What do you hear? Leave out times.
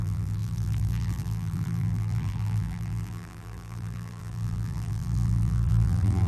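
Mahindra Thar driving on a wet road: the engine runs steadily over a hiss of tyres on wet tarmac.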